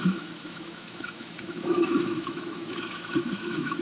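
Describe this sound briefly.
Muffled underwater water noise, faint sloshing and gurgling with a few louder swells early on and scattered faint clicks.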